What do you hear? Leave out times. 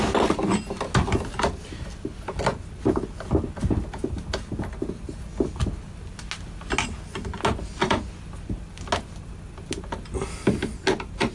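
Power drill run in four short bursts, driving in the screws of a chainsaw's pull-start cover. Light clicks and knocks of parts and tools being handled follow.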